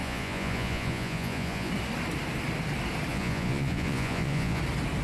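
Thunderstorm with heavy rain: a steady rush of rain and wind, under a low rumble that swells a little about three and a half seconds in.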